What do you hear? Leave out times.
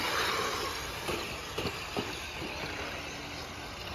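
Electric RC rally cars racing on a dirt track.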